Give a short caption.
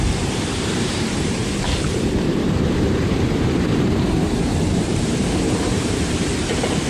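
Steady low rushing noise of wind buffeting the microphone over churning canal water below.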